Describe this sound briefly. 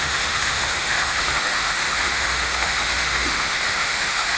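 Small rivulet of water trickling down a muddy channel over fallen leaves, a steady running-water sound.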